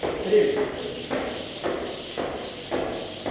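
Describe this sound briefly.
Jump rope skipping on a rubber gym floor.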